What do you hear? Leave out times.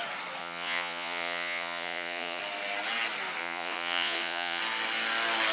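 Radio-controlled model speedboats, a Kyosho Jet Stream 800 and a Riviera 800, running on the water.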